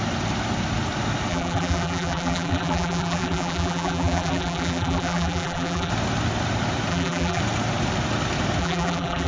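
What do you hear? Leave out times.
Combine harvester running while it cuts rice.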